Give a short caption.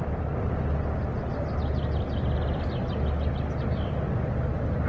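Steady harbourside outdoor noise.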